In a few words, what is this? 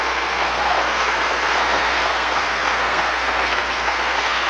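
audience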